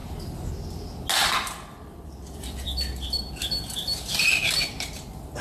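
Sharp clicks and knocks: one loud one about a second in, a few softer ones later, over a low wind rumble.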